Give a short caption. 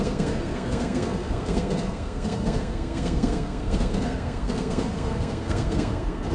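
Busy railway station concourse ambience: a steady low rumble with frequent irregular clicks and taps.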